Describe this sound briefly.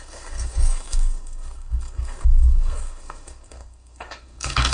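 Small metal charms jingling and clinking as they are handled and pulled for a charm reading.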